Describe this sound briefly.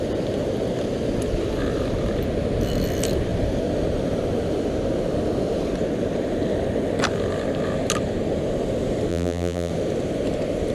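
Steady rushing of water pouring through the dam, a dense low noise with no let-up. A few sharp clicks and ticks stand out now and then over it.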